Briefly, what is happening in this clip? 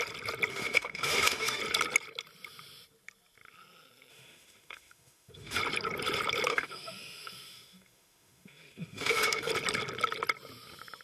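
Scuba diver breathing through a regulator underwater.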